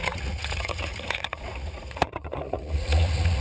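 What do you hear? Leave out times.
Water sloshing and gurgling inside the cabin of a capsized yacht lying upside down, with a low rumble and scattered knocks of loose gear.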